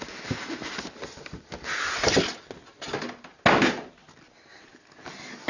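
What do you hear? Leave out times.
Cardboard packaging being handled: a tight outer sleeve scraped and slid off a cardboard box, with rubbing, rustling and scattered knocks and taps of the box.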